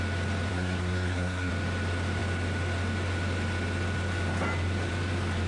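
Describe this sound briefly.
Heavy lifting machinery running steadily, a loud low hum with a thin high whine over it, while a hydraulic orange peel grab hung from a crane closes its tines.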